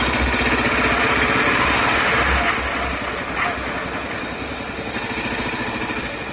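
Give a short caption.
Motorcycle engine running at low revs as the bike picks its way over a rough gravel track, swelling and easing with the throttle.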